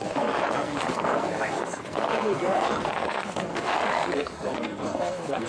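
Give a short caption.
Indistinct voices of people talking, with several louder swells of noise in the first two thirds.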